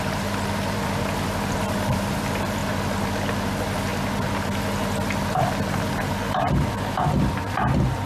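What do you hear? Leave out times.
Potato chips deep-frying in hot oil in a deep fryer: a steady sizzle.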